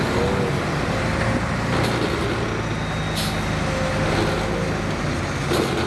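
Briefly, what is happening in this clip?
Heavy diesel dump trucks and earthmoving machinery running steadily.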